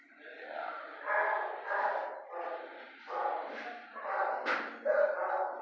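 Dogs barking in a shelter kennel: a string of about eight barks, with a short sharp click near the end.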